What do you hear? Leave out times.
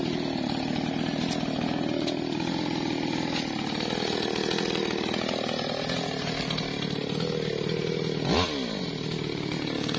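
Small MAESTRO mini chainsaw running under load as it cuts into a teak trunk, its engine pitch wavering as the chain bites.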